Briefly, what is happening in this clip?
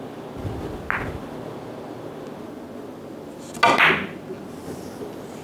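Carom billiard balls clacking on a three-cushion table.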